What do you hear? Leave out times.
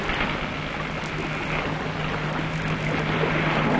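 Steady wind and sea wash aboard a sailing ship, with a steady low hum and many small clicks and crackles.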